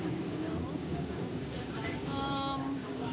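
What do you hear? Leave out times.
Voices of a small outdoor crowd over a steady low engine hum.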